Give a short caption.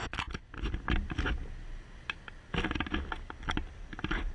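Wind buffeting an action camera's microphone while riding along a paved bridge lane, with a low rumble and bursts of irregular knocks and rattles from the ride over bumps in the surface.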